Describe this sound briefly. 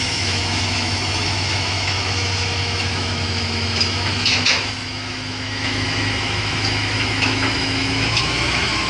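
Terex truck crane's engine running steadily as it lowers a steel lattice catenary mast.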